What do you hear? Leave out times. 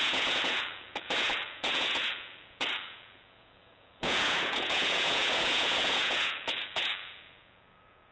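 Fireworks going off, very loud.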